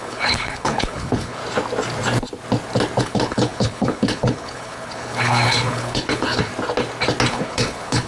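Metal utensil stirring thick corn muffin batter in a plastic mixing bowl, with quick, irregular scraping and tapping strokes against the bowl. The batter is being mixed only until combined, not overbeaten.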